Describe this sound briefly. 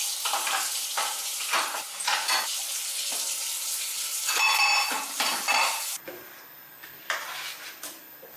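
Food sizzling in a pan while being stirred, with a metal utensil scraping and clinking against the pan.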